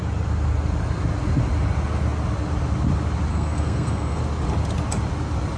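Car engine idling steadily with a low rumble, a few light clicks about four and a half seconds in.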